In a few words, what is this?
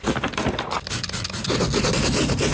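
cloth rubbing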